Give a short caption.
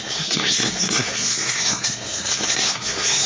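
Leaves and thin dry stems rustling and crackling in irregular bursts as someone pushes through dense undergrowth, with foliage brushing directly against the camera microphone.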